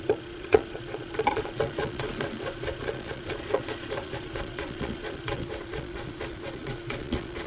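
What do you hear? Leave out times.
Metal turntable parts being handled and fitted back into a turntable chassis.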